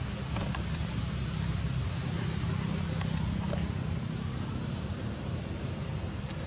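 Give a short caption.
Steady low outdoor rumble.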